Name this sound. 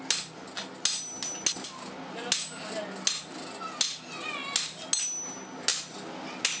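hammer on anvil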